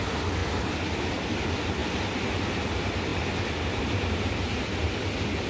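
Small waterfall in a mountain stream, a heavy flow of water pouring over rocks into a pool: a loud, steady rush of water.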